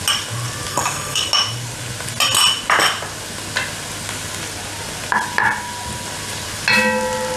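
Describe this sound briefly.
Celery, onion and garlic sizzling as they sauté in a pot.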